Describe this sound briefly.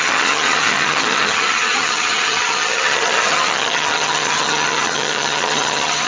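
Steam locomotive 35018, a rebuilt Bulleid Merchant Navy class Pacific, standing with steam hissing steadily from it.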